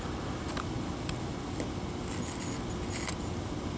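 A Brussels Griffon chewing on a plush football toy: a few scattered clicks and ticks over a steady hiss, the sharpest about three seconds in.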